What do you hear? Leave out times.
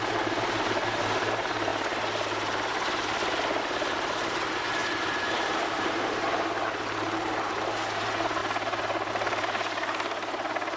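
Super Puma helicopter hovering low, its rotor and turbines running with a steady, loud drone and a thin high whine, while a rescue swimmer is winched down from it.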